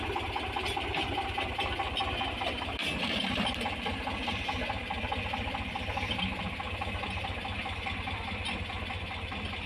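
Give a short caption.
Eicher tractor's diesel engine running steadily while pulling a mouldboard plough through soil, with a few sharp clanks along the way.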